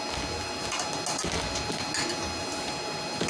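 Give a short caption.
Irregular light clicks and taps of a hand working in a steel bowl of flour, dredging marinated chicken. There are about a dozen sharp ticks.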